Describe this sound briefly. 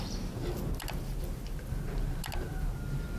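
Kitchen food-preparation handling sounds: scattered light clicks and knocks.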